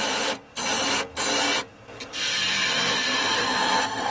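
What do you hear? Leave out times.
Steel turning chisel scraping a spinning wood blank on a lathe: a loud, rasping hiss, broken again and again by sudden short gaps.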